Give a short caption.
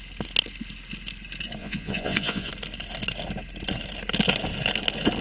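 Heard underwater: gravel and small stones clicking and knocking as the suction nozzle of a 3-inch gold dredge draws them up, over the steady drone of the dredge's engine and pump.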